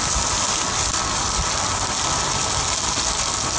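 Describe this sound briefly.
Sauced chicken pieces sizzling on foil over an open-flame grill, a steady hiss with scattered sharp pops and crackles from the fire.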